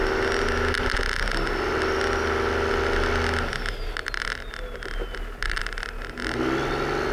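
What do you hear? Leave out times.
Cummins turbodiesel engine of a Dodge Ram 2500 revving up and falling back several times during short plow pushes, with a high whine that rises and falls with the revs. The steel plow blade scrapes and crunches through heavy, dense snow.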